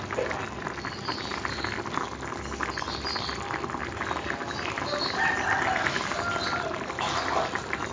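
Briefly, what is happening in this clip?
Rendang simmering in a blackened pan on the stove, its thick coconut-milk sauce bubbling with a steady fine crackle of small pops.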